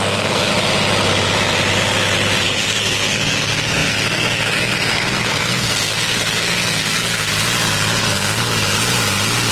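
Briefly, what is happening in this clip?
Modified pulling tractor's engine running hard under load as it drags the weight sled.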